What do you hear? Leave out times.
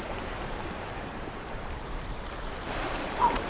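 Wind buffeting the microphone over surf washing against the jetty: a steady noise with a low rumble.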